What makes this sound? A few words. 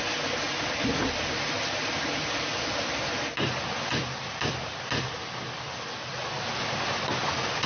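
bamboo chopping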